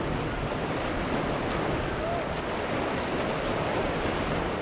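Steady outdoor ambience of wind and water, an even wash with no distinct events.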